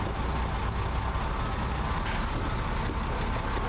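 Diesel engine of a wheel loader running steadily while its bucket lifts a load of broken concrete.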